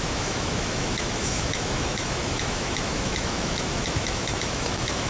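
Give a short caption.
Key-click sounds of iPad on-screen keyboards as someone types on two iPads.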